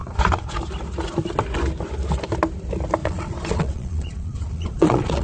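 Dry straw bedding and a cardboard nest box rustling, with scattered small scratches and taps, and a sharper knock about five seconds in.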